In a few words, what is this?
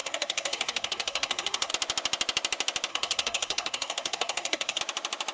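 power hammer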